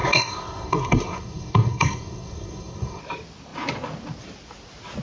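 Metal spoon clinking and scraping against a glass dish while stirring soap shavings: several sharp clinks in the first two seconds, one with a brief glassy ring, then a few fainter taps.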